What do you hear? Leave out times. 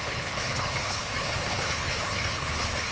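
Borewell drilling rig running steadily while drilling a water well, its engine and drilling gear making a continuous loud din.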